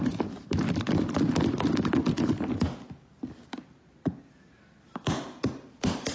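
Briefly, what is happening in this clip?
Chicken wings shaken in buffalo sauce inside a closed plastic food container to coat them.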